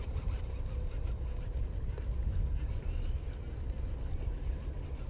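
Steady low rumble of wind on the microphone, with a baitcasting reel being cranked in faintly beneath it while a hooked bass is brought in.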